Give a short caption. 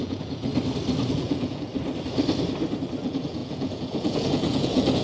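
A Kitson-built steam tank locomotive running with its train.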